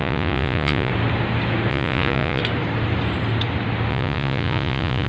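Steady city street ambience: a constant rumble of road traffic with a low hum, and a few faint ticks.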